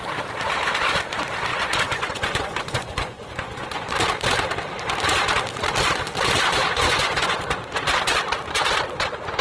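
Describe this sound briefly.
Anar (flower-pot fountain firework) burning with a steady spraying hiss that builds up.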